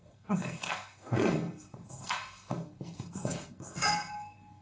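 Hands kneading soft pastry dough in a stainless steel bowl with extra flour: irregular knocks and rubbing against the bowl, which rings briefly near the end.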